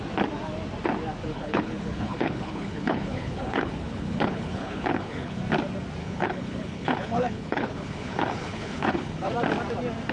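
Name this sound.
marching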